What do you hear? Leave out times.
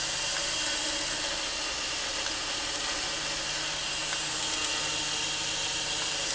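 Jakobsen SJ30 surface grinder running under power: a steady electric motor hum with an even hiss, unchanging throughout, with a few faint ticks.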